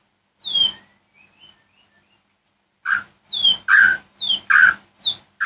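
White-rumped shama (murai batu) calling: one short note, then about halfway a quick run of about seven sharp notes, each sliding down in pitch.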